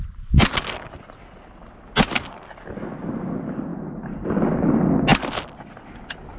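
Shotgun fired three times, sharp shots about one and a half and then three seconds apart.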